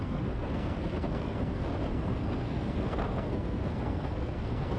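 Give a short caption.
Steady, loud wind rumble buffeting the microphone.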